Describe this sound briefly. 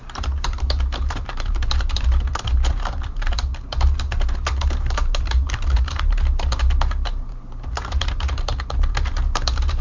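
Typing on a computer keyboard.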